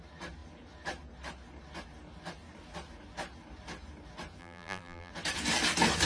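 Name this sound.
cat; printer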